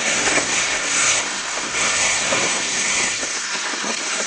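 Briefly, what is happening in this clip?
Table saw ripping blocks of wood along the fence: a steady, high-pitched cutting noise from the blade. It shifts abruptly several times as one cut gives way to the next.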